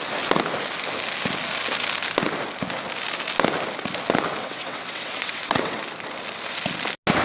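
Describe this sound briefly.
Aerial fireworks going off.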